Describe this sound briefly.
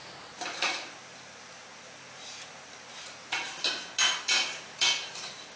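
Hollow steel square tubes and a metal speed square being set down and moved on a wooden workbench: scattered light metallic clanks and taps.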